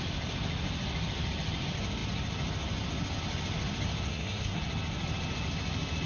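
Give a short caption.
Helicopter in flight, heard from inside the cabin: a loud, steady drone of engine and rotor with a few faint, steady high whines above it.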